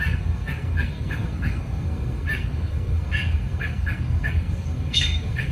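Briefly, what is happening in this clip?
A bird calling repeatedly.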